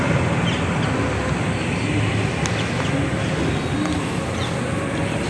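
Steady outdoor background noise with a low hum, a few faint short calls in the distance and occasional light clicks.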